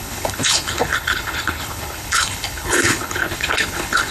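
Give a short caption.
Close-up mouth sounds of a person biting and chewing saucy, chili-coated meat: soft wet smacks and clicks.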